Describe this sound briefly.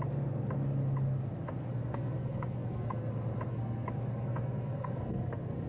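Kenworth T880 semi truck's diesel engine pulling a heavy lowboy trailer through wet mud, its note rising and falling as the throttle comes on and off.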